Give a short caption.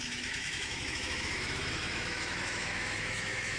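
1/5-scale petrol RC touring car, its small two-stroke engine breathing through a 10 mm restrictor, running laps.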